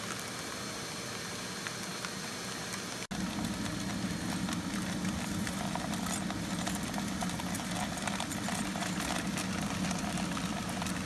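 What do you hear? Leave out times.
Homemade air-column aspirator running steadily, its suction motor drawing air up the column with a constant hum, while cracked black walnut pieces rattle through and the lighter shell fragments are sucked away from the nut meats.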